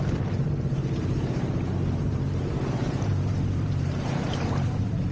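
Motorboat engine running steadily, a low, even note with rapid firing pulses.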